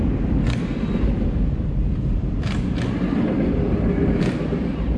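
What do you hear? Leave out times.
Slow-moving freight train passing close by.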